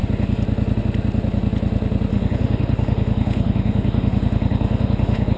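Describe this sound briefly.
ATV engine running steadily at idle, heard from the handlebars.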